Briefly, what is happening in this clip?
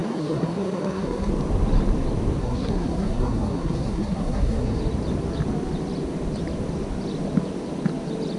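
Outdoor ambience with wind buffeting the microphone in two gusts of low rumble.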